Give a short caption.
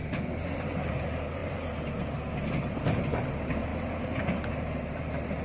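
Tata Hitachi EX210 crawler excavator's diesel engine running steadily while its boom and bucket work.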